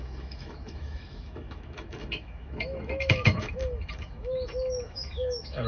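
A pigeon cooing, short hooting notes repeated in a steady phrase, starting about three seconds in. Faint clinks of a steel chain and shackle being handled, with one low knock.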